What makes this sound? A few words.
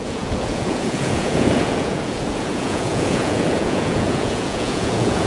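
sea waves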